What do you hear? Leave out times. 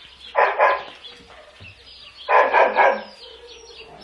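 Kennelled dogs barking.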